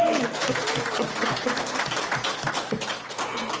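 Room audience applauding: many hands clapping irregularly, with a few voices calling out among the claps.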